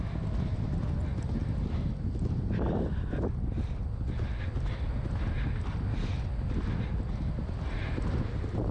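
A horse's hoofbeats on grass as it moves at speed, under heavy wind noise on the helmet-mounted microphone. A brief pitched sound comes about two and a half seconds in.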